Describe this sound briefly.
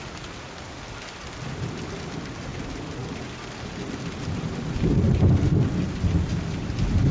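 Thunderstorm.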